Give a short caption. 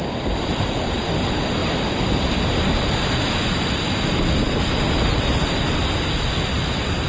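Loud, steady rushing of whitewater rapids around a kayak, with water splashing over the camera.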